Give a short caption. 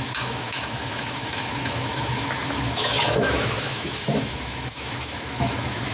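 Fish and tofu balls sizzling and bubbling in a frying pan of oil and water at a hard boil, with a few brief pops along the way.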